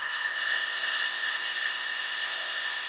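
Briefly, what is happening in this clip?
Wood lathe running steadily, a constant motor whine with hiss.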